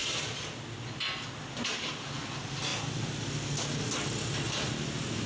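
Sharp metal clanks and knocks, about seven at irregular intervals, as a portable concrete mixer and its steel loading ramps are handled against a pickup truck's bed, over a steady low rumble of street traffic.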